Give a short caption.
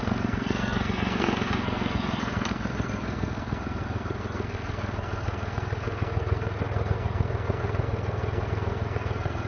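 Massey Ferguson 35 tractor engine running steadily.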